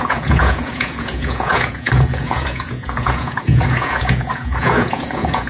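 A hand mixing and rubbing a bowlful of wet, salted rotan fish in an enamel bowl: irregular wet squelching and slapping of fish bodies, with light knocks against the bowl.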